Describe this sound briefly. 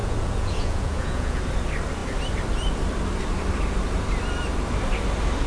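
Birds calling with scattered short chirps over a continuous, uneven low rumble.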